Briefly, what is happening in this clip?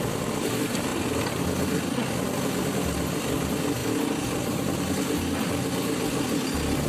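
Diesel engine of a backhoe loader running steadily while the front loader bucket works, heard from the operator's cab.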